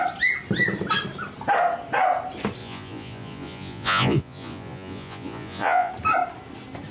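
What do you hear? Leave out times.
People eating crispy fried pork by hand: several sharp, loud crunches and smacks of biting and tearing the meat. Between them come many short, high-pitched yips and whines from an animal.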